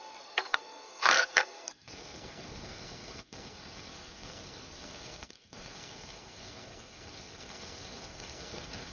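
A handheld power sander runs steadily against cured fiberglass and epoxy, a constant grinding hiss that starts about two seconds in and breaks off briefly twice where clips are cut together. Before it come a few light knocks as the shell is handled.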